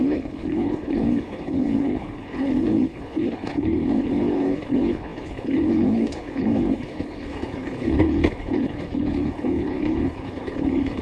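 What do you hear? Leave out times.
Off-road dirt bike engine revving up and down as the throttle is opened and closed over and over during the race, with a few sharp knocks from the bike over rough ground.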